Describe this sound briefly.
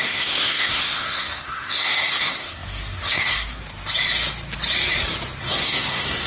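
Electric motor and gears of a small RC crawler truck whirring as it climbs a dirt trail.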